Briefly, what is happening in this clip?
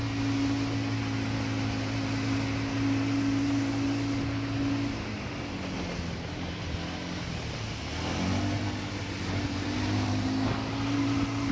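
ATV (quad bike) engine running at a steady speed while riding, heard from the bike itself.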